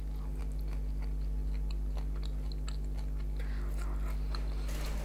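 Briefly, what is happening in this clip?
Close-up chewing and biting of crispy fried fish, with scattered small crunches and wet mouth clicks, over a steady low hum.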